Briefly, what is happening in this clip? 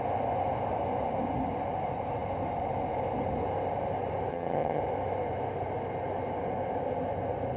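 Electric commuter train heard from inside the carriage while running on an elevated line: a steady rush and rumble of wheels and traction equipment.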